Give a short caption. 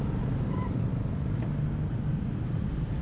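Steady street traffic of cars and motorcycles with a continuous low rumble, picked up on an action camera riding along with it.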